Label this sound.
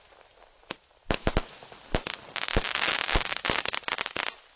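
fireworks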